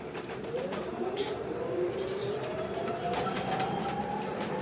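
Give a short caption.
City transit bus pulling away and accelerating.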